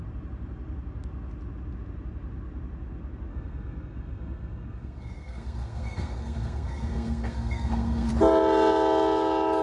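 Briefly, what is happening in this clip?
Diesel freight locomotive horn sounding two blasts.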